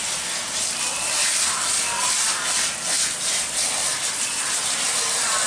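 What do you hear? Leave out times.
Handheld salon shower sprayer running water over hair into a ceramic backwash basin as the hair is rinsed.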